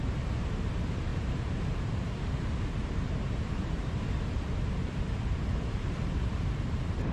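Mountain waterfall: a steady, even rush of falling water, deep and unbroken.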